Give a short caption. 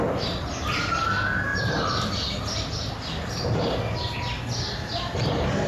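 Small birds chirping in the background.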